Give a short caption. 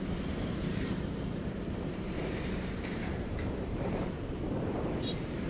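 Scooter ride recorded from the handlebars.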